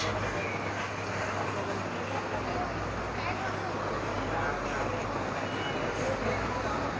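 Busy market ambience: a steady din of many indistinct voices mixed with street traffic noise.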